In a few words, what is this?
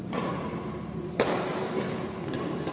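badminton racket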